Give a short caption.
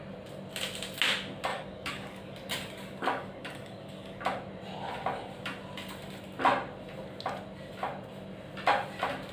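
Eating by hand from a steel thali plate and small steel bowls.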